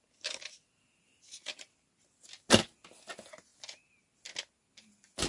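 Scattered clicks, taps and knocks of objects being handled, with the loudest thump about two and a half seconds in and another near the end.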